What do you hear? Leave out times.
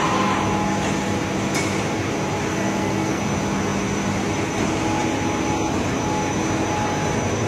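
Daewoo Puma 12L-B CNC turning centre running under power: a steady mechanical hum with a few sharp clicks scattered through.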